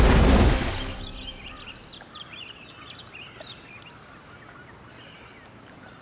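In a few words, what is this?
rain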